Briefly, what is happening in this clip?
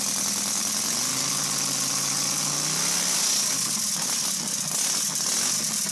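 Custom chopper motorcycle's engine idling loudly and steadily.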